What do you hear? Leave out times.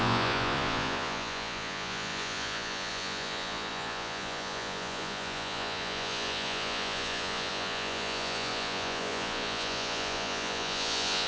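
StarFlyer Airbus A320's jet engines running as it rolls along the runway.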